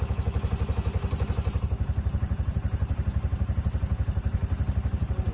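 An engine idling steadily, with a low, even, rapid pulse.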